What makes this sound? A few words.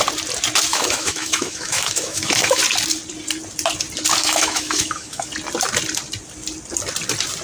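mud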